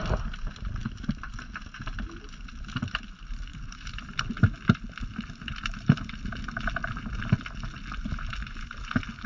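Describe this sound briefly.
Muffled underwater sound picked up by a diving camera: a steady low rumble of moving water with scattered clicks and crackles.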